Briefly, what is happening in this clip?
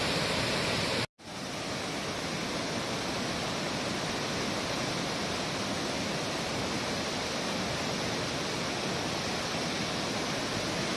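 Floodwater rushing and churning through the open spillway gates of a dam, a loud steady wash of water noise from heavy-rain flood release.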